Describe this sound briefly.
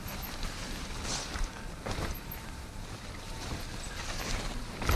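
Mountain bike riding fast down a rough dirt trail: a steady low rumble of tyres and wind buffeting the handlebar-mounted microphone, with repeated knocks and rattles of the bike over roots and bumps.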